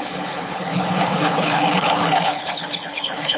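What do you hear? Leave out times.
Drill press running steadily while a twist bit on an extension rod drills into steel.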